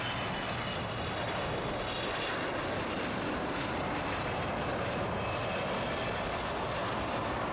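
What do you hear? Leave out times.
Jet airliner engines running close by.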